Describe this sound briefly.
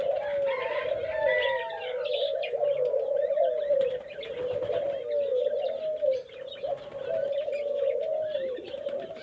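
Domestic pigeons cooing, many coos repeating and overlapping from several birds.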